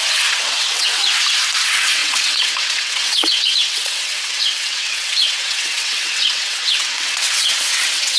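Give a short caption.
Rain falling.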